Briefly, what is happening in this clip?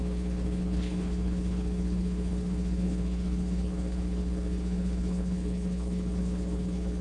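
Steady electrical mains hum with a buzzy stack of overtones, picked up through the recording's sound system.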